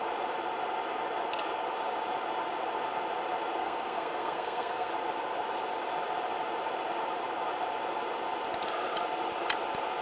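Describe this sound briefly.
Steady background hiss with no distinct events.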